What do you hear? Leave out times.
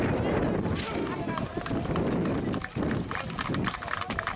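Hooves of a close-packed line of white Camargue horses advancing together over dry, dusty ground, a dense shuffle of many hoofbeats, with crowd voices over it.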